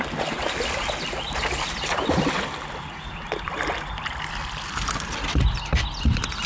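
Water splashing as a hooked bass is fought to the boat, with scattered clicks. Near the end come several heavy thumps as the fish is swung aboard and lands on the boat deck.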